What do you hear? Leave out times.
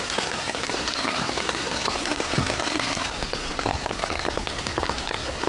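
Steady rain pattering on a tarp shelter.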